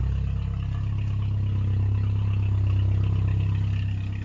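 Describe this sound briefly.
Volkswagen Polo engine running with a broken exhaust: a loud, deep, steady exhaust rumble that swells a little a few times.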